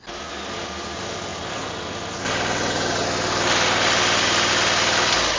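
Chinese mini skid steer's engine running, rising to a higher, louder speed about two and a half seconds in, holding there, then easing back near the end.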